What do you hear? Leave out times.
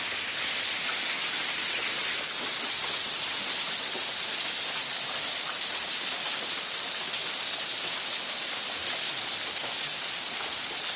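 Hailstorm: hail and heavy rain pelting down on pavement and lawn, a loud, steady hiss.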